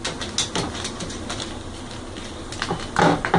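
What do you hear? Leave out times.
White-eyed conure bathing in a shallow dish of water on a metal tray: scattered light taps and clicks.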